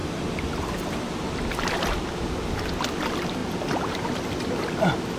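Steady rush of flowing river water, with a few short splashes from a hooked catfish thrashing at the surface as it is landed by hand.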